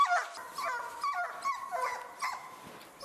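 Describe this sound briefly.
Russian hounds giving tongue in full cry on a hot hare trail.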